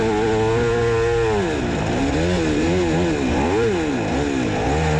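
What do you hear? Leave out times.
Husqvarna FC250 four-stroke single-cylinder motocross engine at race pace, loud and close, its pitch rising and falling again and again as the throttle is opened and closed.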